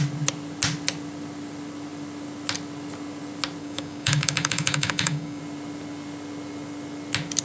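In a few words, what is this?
keyboard switches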